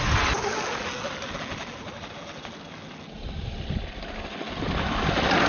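Sur Ron X electric dirt bike riding by on a rocky dirt road, tyres crunching on gravel under a quiet motor whir, loudest as it passes about five and a half seconds in. A bright rising swoosh follows near the end.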